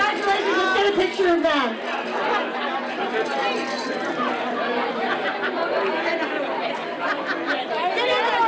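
Crowd chatter: many voices talking over one another in a large hall.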